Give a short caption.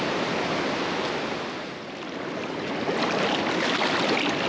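Rushing mountain stream water, a steady, even rush.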